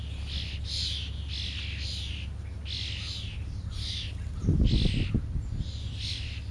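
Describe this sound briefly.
Small birds feeding at a ground feeding pile, house sparrows and starlings, calling almost without a break: a string of short, high, downward-sweeping chirps over a steady low rumble.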